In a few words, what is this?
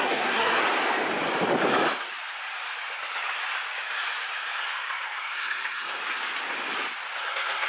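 train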